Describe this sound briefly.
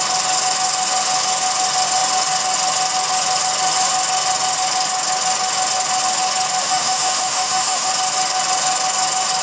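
Film projector running: a steady mechanical whir, a constant whine over loud hiss, unchanging throughout.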